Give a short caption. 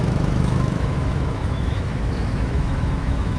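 Dense street traffic made up mostly of motor scooters and motorbikes, with cars mixed in.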